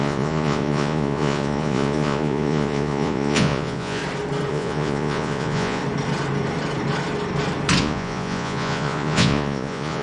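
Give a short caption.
A three-roll section bending machine running under power as it rolls a steel flat bar into a ring.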